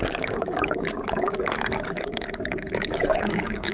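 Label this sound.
bubbles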